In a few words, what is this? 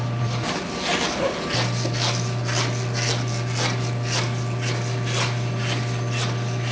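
footsteps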